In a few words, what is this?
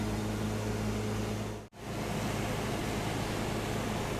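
airplane engine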